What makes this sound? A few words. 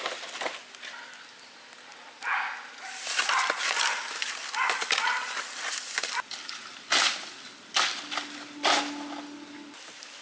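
coconut husks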